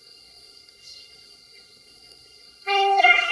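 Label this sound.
train horn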